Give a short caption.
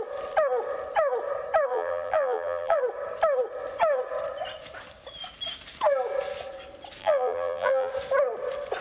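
Bluetick coonhound barking treed at a raccoon in the tree.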